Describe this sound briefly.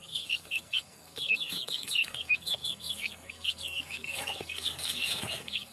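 Young native (nadan) chickens peeping and clucking continuously in quick, high chirps.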